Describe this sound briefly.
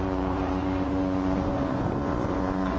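A steady, unchanging drone aboard a ship: one held pitched tone with its overtones over a low rumble, with wind on the microphone.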